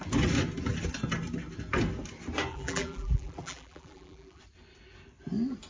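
A run of knocks, clicks and rattles as the metal housing of a stainless steel drinking fountain is handled at close range, dying down after about three and a half seconds.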